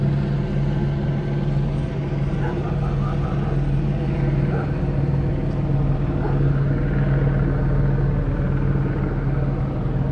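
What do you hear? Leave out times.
Police helicopter circling overhead.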